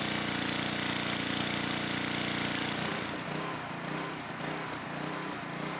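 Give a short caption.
Pressure washer running steadily, its motor hum under the hiss of the water jet blasting the motorhome's roof.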